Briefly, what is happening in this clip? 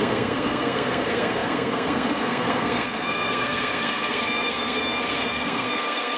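Bandsaw running steadily and cutting a thin strip of wood, a constant motor and blade whine with the rasp of the blade through the wood.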